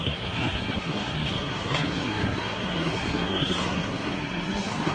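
Steady low outdoor rumble of distant city noise, as heard from high above the street.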